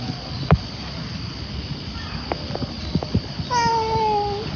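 A cat meows once, a single slightly falling call just under a second long, about three-quarters of the way in. A sharp click about a second in is the loudest sound, over a steady high-pitched whine.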